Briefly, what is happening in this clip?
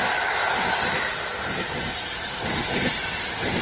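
PKP Intercity long-distance passenger train passing at speed.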